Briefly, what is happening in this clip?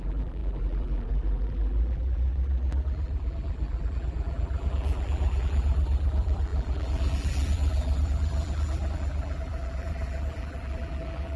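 V/Line N-class diesel-electric locomotive pulling away with a passenger train.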